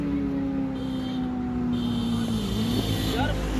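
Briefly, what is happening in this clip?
Kawasaki Z900 inline-four with an aftermarket full-system exhaust passing by at speed.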